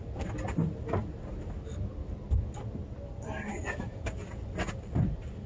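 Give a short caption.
Scattered light clicks and knocks as a chainsaw battery is fetched out of a pickup truck.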